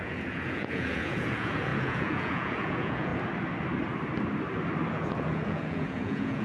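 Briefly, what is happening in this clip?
Steady street traffic: cars driving along the road.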